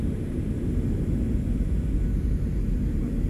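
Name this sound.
jet airliner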